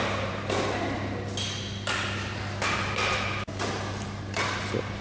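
Badminton rackets hitting a shuttlecock in a drop-shot rally: several sharp taps at uneven spacing, each echoing briefly in a large hall.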